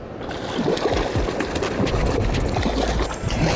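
A big hooked fish thrashing at the surface beside a boat, water splashing and sloshing in short irregular bursts as it is brought to the landing net.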